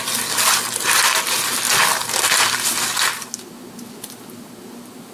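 Crisp lettuce leaves rustling and crunching as they are mixed in a glass bowl, in about six bursts that stop about three seconds in.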